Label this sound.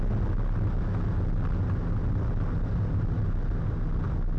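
car engine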